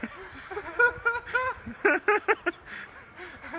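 Young men laughing in bursts: a run of high-pitched laughs, then quick, rapid ha-ha pulses after the middle.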